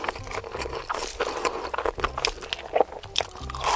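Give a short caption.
Close-miked biting and chewing of crispy fried chicken: dense, crackly crunching throughout.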